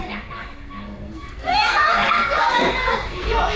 Guangming Rd., Fangyuan Township - in the Small village
in the Small village, Children are practicing the violin, Traffic Sound, Zoom H4n+ Soundman OKM II, Best with Headphone( SoundMap20140104- 2b )
Fangyuan Township, Changhua County, Taiwan, 4 January 2014